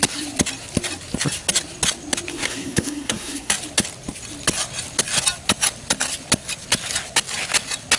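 A narrow metal digging blade on a long handle chopping and scraping into very dry, hard soil in a small hole. It makes irregular sharp knocks, about two or three a second.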